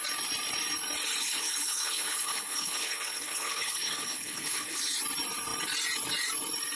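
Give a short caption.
Corded angle grinder with a sanding disc, sanding paint off a cast alloy wheel around a crack to bare it for welding.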